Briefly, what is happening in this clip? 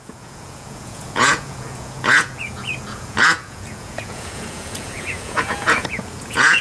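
Young ducks calling: a steady chatter of soft peeping, broken by about a dozen short, loud calls that come singly or in pairs.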